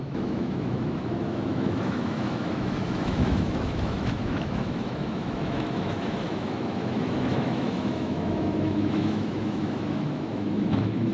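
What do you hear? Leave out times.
Motorboat engines running hard through surf, with wind buffeting the microphone.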